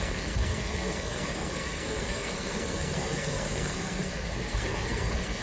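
Steady rush of flowing water, with a brief low thump about half a second in.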